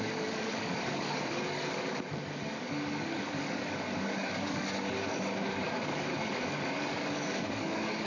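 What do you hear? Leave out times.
Train running at speed, heard from inside the carriage.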